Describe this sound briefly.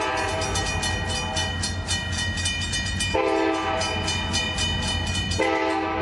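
Nathan K5LLA five-chime locomotive air horn sounding a long series of drawn-out blasts with short breaks, over the steady low rumble of an approaching freight train.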